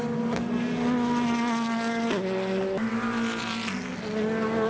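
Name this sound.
race car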